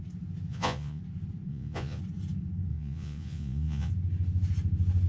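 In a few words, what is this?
plywood parts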